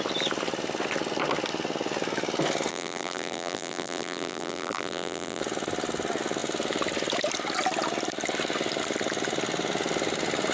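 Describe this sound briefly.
A motor running steadily, with a few sharp clicks over it.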